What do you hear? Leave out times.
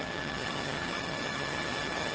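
Motor and propeller of an FPV model aircraft, heard through its onboard camera: a steady whine of several tones under a rush of wind noise.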